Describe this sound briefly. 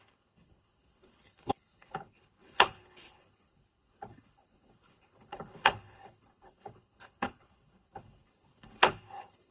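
Kitchen knife slicing peeled potatoes on a wooden cutting board.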